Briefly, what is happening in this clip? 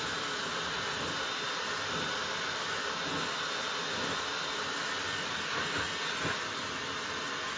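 Hand-held hair dryer switched on and blowing steadily on wet hair: an even rush of air with a faint high whine from its motor.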